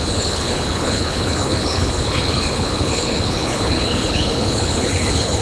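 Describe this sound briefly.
Bush ambience: a steady high-pitched insect trill.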